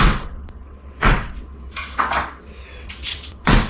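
Garlic cloves being cracked and cut with a small kitchen knife on a plastic cutting board: a few sharp, irregularly spaced knocks and cracks.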